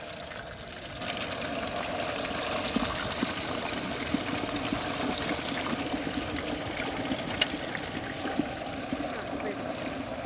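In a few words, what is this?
frying oil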